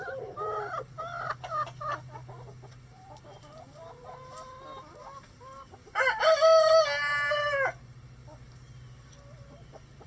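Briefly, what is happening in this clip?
Backyard chickens clucking and calling.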